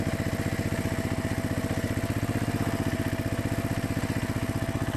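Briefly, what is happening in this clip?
Tractor engine running at a steady speed.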